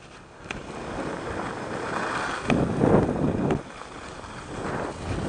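Wind rushing over the microphone and skis hissing over packed snow during a downhill run, swelling louder in stretches about three seconds in and again near the end.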